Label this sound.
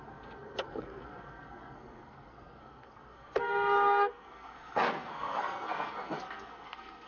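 car horn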